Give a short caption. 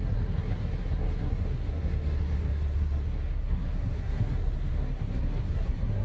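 Piper PA28-161 Warrior's four-cylinder engine and propeller droning steadily in the cabin on final approach.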